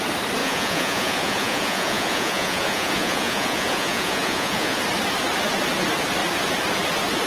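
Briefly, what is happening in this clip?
A small waterfall cascade rushing steadily into a creek pool.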